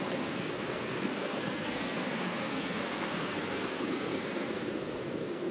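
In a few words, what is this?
stream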